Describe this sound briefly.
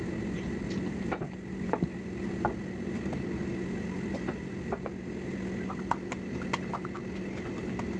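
Steady mechanical hum, with scattered light taps and knocks from roti dough being worked by hand and with a rolling pin on a kitchen counter.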